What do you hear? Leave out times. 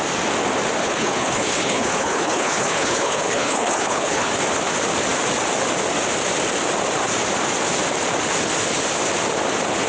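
Steady rush of wind on the microphone of a helmet-mounted camera while skiing downhill at speed, mixed with the hiss of skis sliding over the packed piste.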